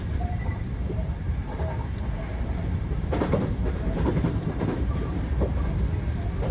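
Hankyu Kobe Line electric train running at speed, heard from inside the front car: a steady low rumble with wheels clicking over rail joints, the clicks clustered about halfway through.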